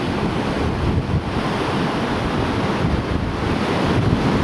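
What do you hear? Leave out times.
Sea surf breaking and washing against a rocky shore, mixed with wind buffeting the microphone, rising and falling in slow surges.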